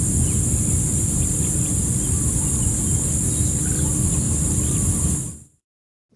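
Rice-field ambience: a steady high-pitched insect chorus over a low rumble, with a few faint bird chirps. It cuts off about five and a half seconds in.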